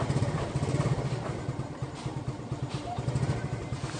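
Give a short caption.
Suzuki underbone motorcycle engine idling steadily.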